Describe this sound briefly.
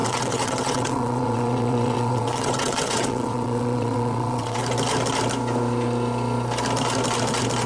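Industrial sewing machine stitching a seam in upholstery fabric.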